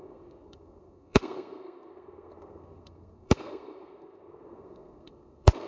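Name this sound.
pistol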